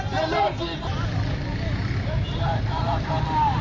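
Marching protest crowd: scattered men's voices calling out over crowd babble, with a steady low rumble underneath.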